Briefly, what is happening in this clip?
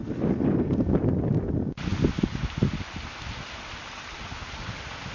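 Wind buffeting a camcorder's built-in microphone in four strong gusts, a low rumbling roar over a steady hiss.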